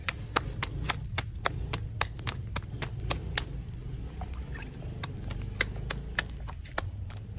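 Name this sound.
dough slapping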